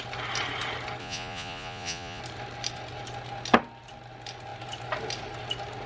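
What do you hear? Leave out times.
Small metal lathe turning a drill bit's Morse taper shank.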